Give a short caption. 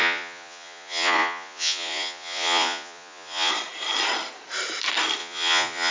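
A series of rough rubbing strokes, about a dozen at an irregular pace.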